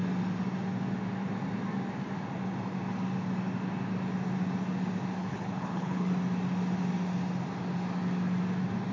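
A steady engine hum over street traffic noise, with a car driving past about five and a half seconds in.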